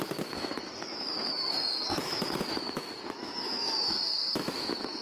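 A dense barrage of aerial fireworks bursting: rapid bangs and crackles in quick succession. Over it runs a high whistle that slides down and starts again about once a second.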